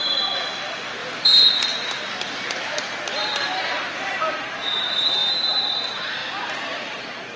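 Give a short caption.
Busy gymnasium with wrestling on several mats.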